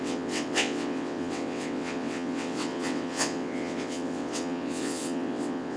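A deck of tarot cards being shuffled and handled by hand: soft rustling with scattered sharp card snaps, and a brief slide near the end as a card is laid out on a wooden table.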